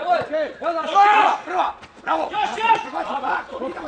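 Several voices shouting and calling out over one another on a youth football pitch, from the players and the coach, loudest a little after the first second.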